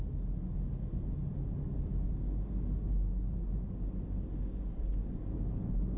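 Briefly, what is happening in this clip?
Car waiting at an intersection with a faint hum.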